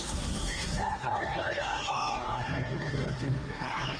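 Roller coaster train running on its track with a steady low rumble. Over it are wordless voices that rise and fall in pitch, strongest from about a second in.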